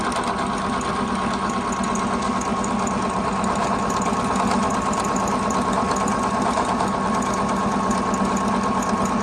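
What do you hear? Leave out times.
Juki HZL-009 computerized sewing machine running steadily on its own, stitching a selected decorative design.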